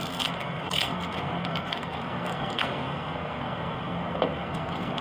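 Four sharp clicks and taps from an opened Oppo A3s smartphone and its parts being handled during battery removal, over a steady low hum.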